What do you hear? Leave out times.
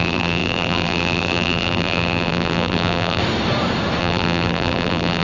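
Steady, loud machinery din of a car assembly line.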